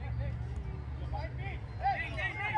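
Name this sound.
shouting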